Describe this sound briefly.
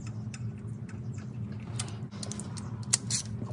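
Ratchet wrench clicking in short runs, with scattered light metallic clicks and taps, as the mounting bolts of a new EGR valve are tightened down.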